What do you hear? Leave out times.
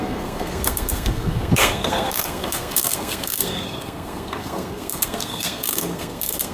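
A ratchet wrench clicking in short, irregular runs, with small metallic clicks and taps, as the clamp bolt of the motorcycle's brake master cylinder is loosened on the handlebar.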